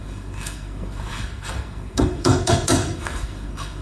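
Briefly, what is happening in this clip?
Scattered thumps and knocks in a small room.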